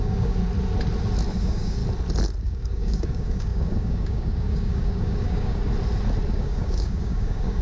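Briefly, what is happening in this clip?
Steady wind rush over a bike-mounted action camera's microphone while riding at race speed, with a steady hum underneath and occasional clicks.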